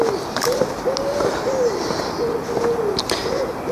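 A pigeon cooing: a repeated run of soft, low coos, short notes alternating with longer drawn-out ones, over faint outdoor background hiss.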